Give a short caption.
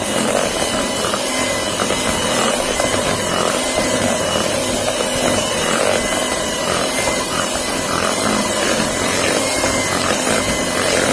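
Philips 300-watt electric hand mixer switched on at speed 3 and running steadily, its beaters whipping softened unsalted butter into fluffy buttercream in a plastic bowl. A steady motor whir with frequent irregular clicks as the beaters knock the bowl.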